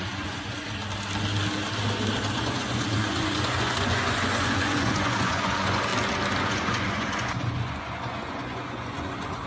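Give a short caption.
HO scale model train running on the track: a diesel locomotive pulling boxcars.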